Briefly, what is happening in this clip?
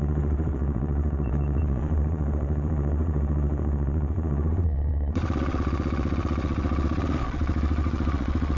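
Dual-sport motorcycle engine running at a steady pace while riding on a gravel track.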